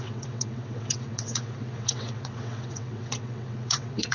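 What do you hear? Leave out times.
Plastic Rubik's cube being turned by bare feet, its layers clicking irregularly. The clicks are scattered and soft.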